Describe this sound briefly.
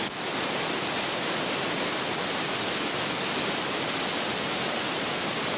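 Mountain river rushing through a gorge: a steady, loud noise of water.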